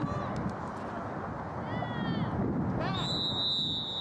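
Players and spectators shouting across the field, then a referee's whistle blown about three seconds in: one steady, high blast lasting about a second.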